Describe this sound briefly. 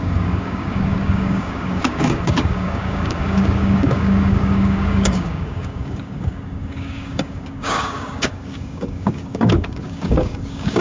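Mitsubishi sedan's engine running with a steady low hum and a few light clicks.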